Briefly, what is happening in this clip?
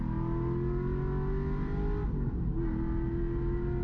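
Race car engine heard from inside the cockpit, running hard on track. Its pitch climbs and falls through the corners.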